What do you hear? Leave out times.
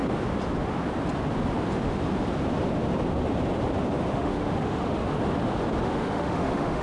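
Sea surf washing on a beach, mixed with wind rumbling on the microphone. The sound is steady.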